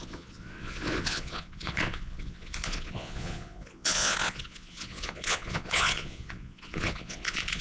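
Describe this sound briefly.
Plastic milk crates and weights being handled as the weights are fitted inside a craypot: irregular scraping, rattling and knocking.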